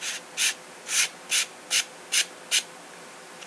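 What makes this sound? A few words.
sandpaper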